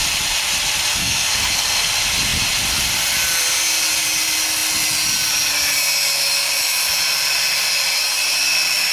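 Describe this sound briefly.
Angle grinder with a thin cut-off disc, about a millimetre thick, cutting a slot into a metal rod clamped in a vise. It comes up to speed at once and runs loud and steady under load.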